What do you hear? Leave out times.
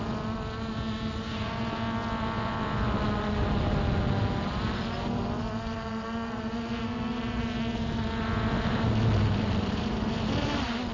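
Hubsan X4 Pro H109S quadcopter's motors and propellers whining, heard through its onboard camera, the pitch rising and falling again and again as the motors keep changing speed. The drone is circling out of control in the toilet bowl effect. Wind rushes on the microphone underneath.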